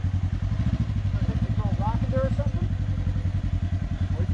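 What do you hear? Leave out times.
Side-by-side UTV engine revving up and down again and again as it works over a log.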